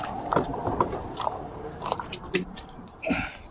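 Hard plastic clicks, knocks and scraping as a truck's plastic coolant expansion tank and its hose fittings are handled and worked into place, with a short rustling scrape about three seconds in.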